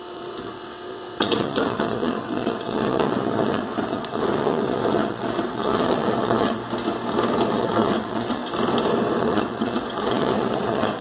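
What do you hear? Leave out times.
Electric 1 kg drum coffee roaster running, its motor turning the steel drum through the gear drive with a steady mechanical noise.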